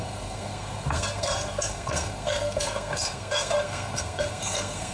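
Silicone spatula stirring whole peppercorns and cinnamon frying in a little oil in a nonstick pot: a run of light clicks, about three a second, from about a second in until near the end.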